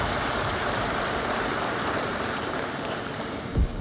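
Large audience applauding steadily after a line in a speech. A single low thump near the end.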